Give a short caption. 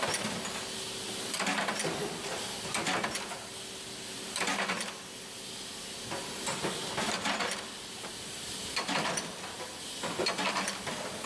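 Machinery in a brass hinge workshop running.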